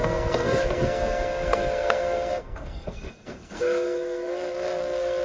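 Steam locomotive's whistle sounding a chord of several notes in two long blasts: the first fades out about two and a half seconds in, and the second starts after a short gap and is still sounding at the end. Under the first blast, the wheels rumble and clack over the rails.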